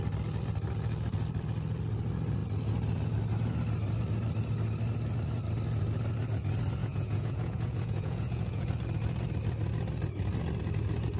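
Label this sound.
car engine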